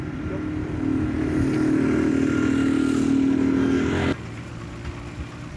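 A motor vehicle's engine running steadily and growing louder over a few seconds, then cutting off abruptly a little over four seconds in. A quieter background hum follows.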